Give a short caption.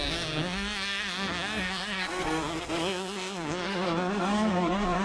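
Motocross dirt bike engines revving, the pitch rising and falling quickly with the throttle over a steadier engine drone.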